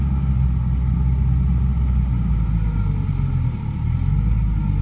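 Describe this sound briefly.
Mustang MTL325 compact track loader's diesel engine running steadily as it pushes dirt.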